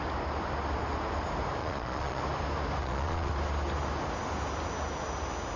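Steady chorus of insects, a high continuous trill, over a low steady rumble.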